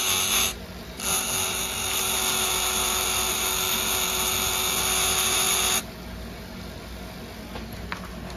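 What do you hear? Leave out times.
A small electric motor whining steadily.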